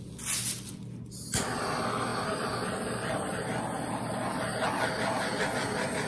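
Small handheld butane torch clicking alight about a second in, then burning with a steady hiss.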